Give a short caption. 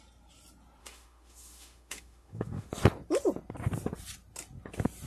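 Pokémon trading cards being flipped through in the hand, each front card slid to the back of the stack.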